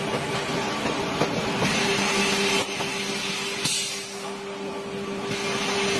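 Plastic blow moulding machine running: a steady mechanical hum with a constant low drone, the noise shifting a few times.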